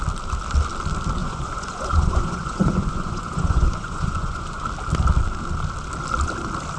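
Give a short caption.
Wind buffeting the camera microphone in irregular low gusts, with water rushing and gurgling along a sailing dinghy's hull, over a steady high whine.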